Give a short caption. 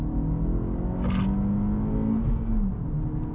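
2023 Acura Integra A-Spec's turbocharged 1.5-litre four-cylinder, on a freshly flashed Phearable 1.5R tune, accelerating hard through the gears, heard from inside the cabin.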